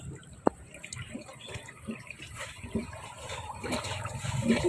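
Shallow muddy water splashing and sloshing as a triangular hand net is worked through it, with a single sharp click about half a second in.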